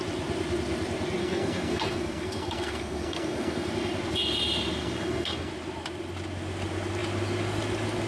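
Battered potato chops deep-frying in a large pan of hot oil, sizzling steadily, with a perforated metal skimmer clinking against the pan a few times. A steady low hum runs beneath.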